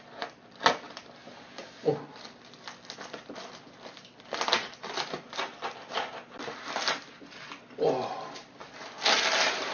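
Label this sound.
packaging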